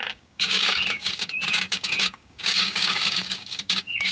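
Small ore rocks rattling and scraping on a wire-mesh sifting screen as a hand rakes through them, in two spells of dense clicking of a second or two each. A bird chirps a few times.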